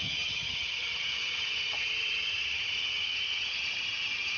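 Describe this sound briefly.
Small electric motors of a toy remote-control coaxial helicopter whining steadily at a high pitch as it lifts off and flies.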